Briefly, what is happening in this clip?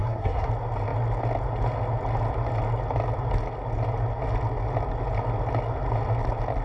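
A bicycle rolling along a concrete sidewalk gives a steady, loud rumble, picked up by a GoPro Hero 4 camera mounted on the handlebars. A few sharp clicks come now and then, as the wheels cross the pavement joints.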